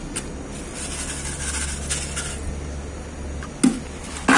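Granular pool chlorine being scooped into a bucket of water: light rustling, then a sharp click a little before the end and a brief, louder clatter of the scoop against the bucket at the very end.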